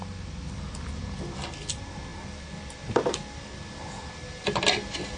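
Light handling noises from a 3D-printer hotend assembly with its fan and wires being turned in the hands: a few short clicks and rustles, the clearest a little after three seconds and near five seconds, over a steady low hum.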